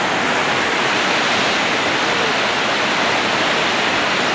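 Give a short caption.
Steady, loud rush of a river running near flood stage through a rapid.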